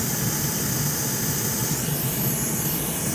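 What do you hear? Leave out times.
Hot air rework station blowing a steady hiss of air while reflowing a reballed BGA chip onto a laptop motherboard. The upper part of the hiss shifts in tone a few times as the nozzle moves.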